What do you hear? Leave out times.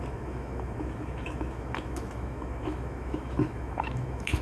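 Close-miked chewing of glazed Korean fried chicken (dakgangjeong), with a few sharp sticky or crunchy clicks.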